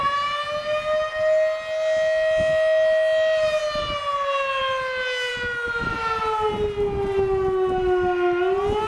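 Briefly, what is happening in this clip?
Model 5B outdoor warning siren sounding a wail for its weekly test.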